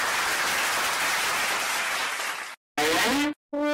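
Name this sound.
horn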